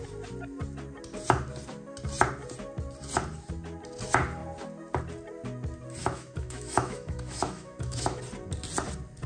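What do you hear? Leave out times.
Kitchen knife slicing and dicing a peeled onion on a wooden cutting board.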